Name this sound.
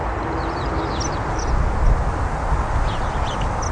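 meadow pipit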